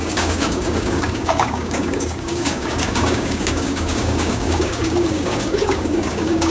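Domestic pigeons cooing throughout, with scattered light splashes and knocks from a pigeon being dipped in a bucket of water.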